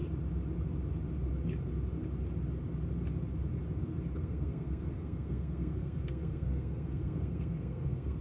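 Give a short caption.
Vehicle engine idling, a steady low rumble heard inside the cab, with a few faint scattered clicks.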